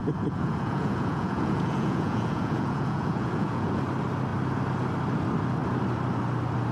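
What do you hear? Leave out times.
Honda Super Cub C125's single-cylinder engine running steadily while riding, mixed with wind and road noise.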